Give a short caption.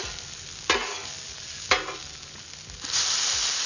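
Metal spatula scraping and clacking on a flat-top griddle while stir-frying cauliflower rice and broccoli, with steady sizzling beneath.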